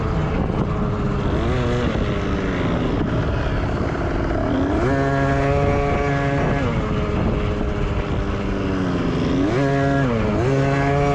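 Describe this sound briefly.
Dirt bike engines racing off-road, their pitch climbing and dropping again and again as the riders throttle up and back off, with more than one bike heard at once in the later part.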